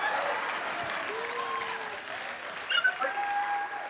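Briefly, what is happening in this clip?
Studio audience applauding and cheering.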